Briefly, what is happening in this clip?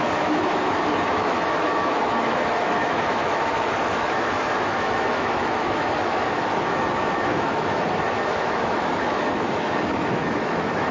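JR West KiHa 127 series diesel railcar running close beside the platform.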